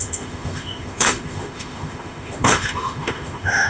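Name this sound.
rooster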